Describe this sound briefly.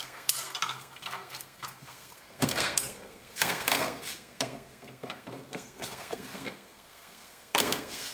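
Clanks, knocks and scraping of steel tools and injector parts being handled on a metal bench and clamping device while the nozzle nut of a DENSO common rail injector is taken off. Several separate knocks.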